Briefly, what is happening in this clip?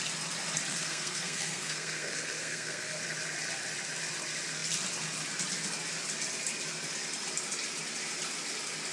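Bathtub faucet running steadily, water pouring from the spout and splashing into the tub.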